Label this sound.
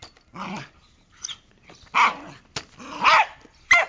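dog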